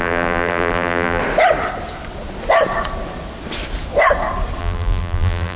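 A dog barking three times, short sharp barks a second or so apart, over a steady hiss that fades out in the first two seconds. Near the end a low rumble starts to build.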